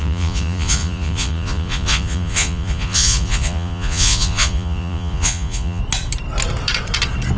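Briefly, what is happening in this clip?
Hand ratchet clicking in short irregular runs, with metal knocks of the socket and extension against the bolts, as the mounting bolts of a DD15 oil/coolant module are run down.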